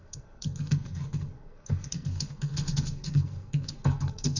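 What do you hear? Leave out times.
Computer keyboard typing: a few scattered keystrokes.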